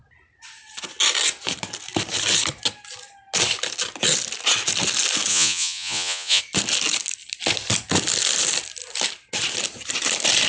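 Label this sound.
plastic bag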